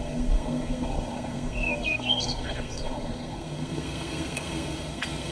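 A small songbird singing: two short phrases of quick, gliding chirps, the first right at the start and the second from about one and a half to three seconds in. After that a faint steady hiss remains, with a single sharp click about five seconds in.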